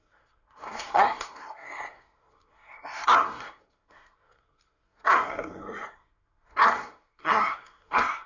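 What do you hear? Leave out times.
Young Rottweiler barking.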